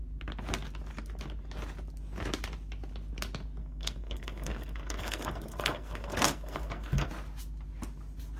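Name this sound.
plastic packaging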